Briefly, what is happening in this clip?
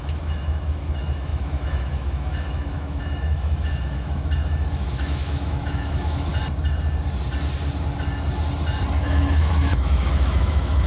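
Diesel-electric freight trains running past.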